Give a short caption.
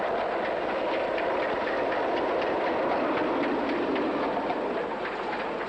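BR Standard 4 2-6-4 tank steam locomotive passing close by, running bunker-first, with wheels clicking over the rail joints.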